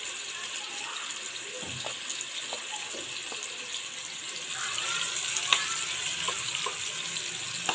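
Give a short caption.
Marinated chicken pieces frying in oil in an aluminium kadai.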